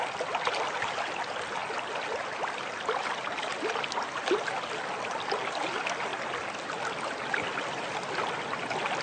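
Running water, a steady trickling and gurgling stream sound full of small splashes and bubbles, starting abruptly after a short silent gap at the start.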